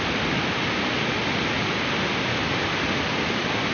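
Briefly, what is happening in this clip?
Water rushing through the open spillway gates of the Khandong dam, released to ease flooding after heavy rain. It makes a steady, unbroken roar of white water.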